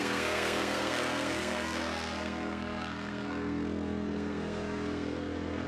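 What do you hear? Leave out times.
Drag cars launching and running down the strip, engines revving hard, with the pitch climbing and dropping back at each gear shift.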